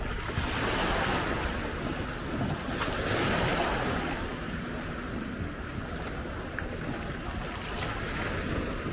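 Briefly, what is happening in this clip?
Sea water washing and splashing against a moving long-tail boat, with wind buffeting the microphone over a steady low rumble.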